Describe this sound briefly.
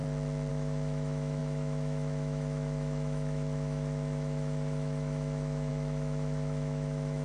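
Steady electrical mains hum: a constant low buzz with several fixed overtones over a faint hiss.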